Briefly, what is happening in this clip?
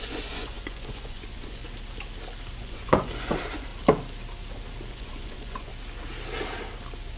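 Pork belly sizzling steadily on a hot grill plate.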